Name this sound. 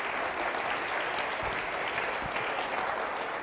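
audience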